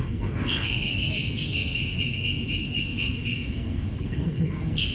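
An insect calling with a steady, high-pitched trill: it starts just under a second in, stops after about three seconds, and starts again near the end. A fainter, higher insect hiss continues underneath.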